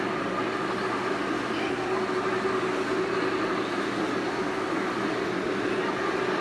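Steady mechanical drone of many 1/16-scale remote-control tanks running at once.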